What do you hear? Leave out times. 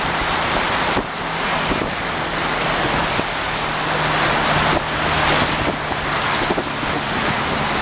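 Toyota Land Cruiser wading through deep floodwater: a steady rush of churned water along its side, with a low engine drone underneath and wind on the microphone.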